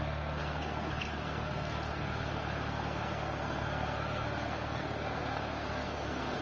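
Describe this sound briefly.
Allis-Chalmers Model C tractor's four-cylinder gasoline engine running steadily while it drives a belly-mounted mower through the grass.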